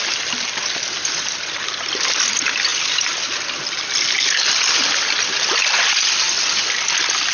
Ontario Place, Lake Shore Blvd W, Toronto, ON, Canada - ice clinking
Ice pieces clinking on gentle waves of Lake Ontario.
3 February 2021, ~02:00